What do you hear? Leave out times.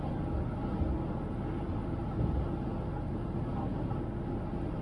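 Car driving at highway speed: a steady low road rumble from tyres and engine.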